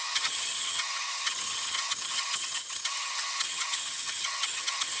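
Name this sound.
MIG welder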